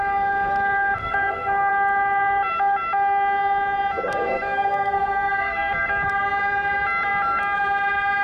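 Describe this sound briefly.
Emergency-vehicle sirens of a fire engine and a medical response car sounding without a break, several two-tone sirens overlapping in a steady alternating wail.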